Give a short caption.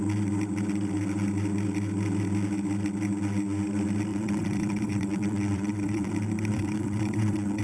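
DJI Flame Wheel F550 hexacopter in flight, heard from on board: the steady buzzing hum of its six electric motors and propellers. The pitch wavers slightly as the craft manoeuvres.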